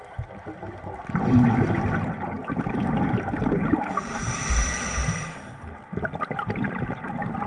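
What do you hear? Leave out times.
Scuba diver breathing through a regulator underwater. Each breath gives a short hiss on the inhale.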